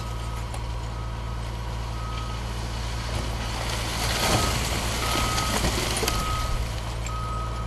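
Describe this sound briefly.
Heavy diesel earthmoving equipment working a landfill.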